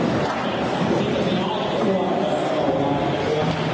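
Several electric 1/10-scale 4WD RC buggies running around an indoor track, their motors whining up and down in pitch, over a steady background of voices in the hall.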